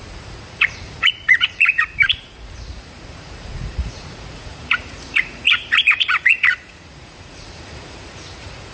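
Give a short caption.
Caged decoy songbird calling to lure wild birds of its kind.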